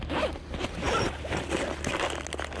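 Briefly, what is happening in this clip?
Fabric backpack being handled and packed by hand: a continuous run of irregular rustling, crinkling and short scrapes as the bag is opened and cloth is stuffed into it.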